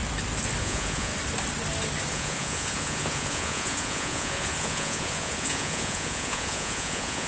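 Steady rain falling on a garden lawn and hedge, with scattered drops ticking close by and one sharper drop hit about five and a half seconds in.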